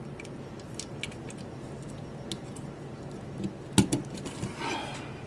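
Light clicking and rustling of clear plastic snowflake ornament pieces being handled and pressed together, with one sharp click about four seconds in.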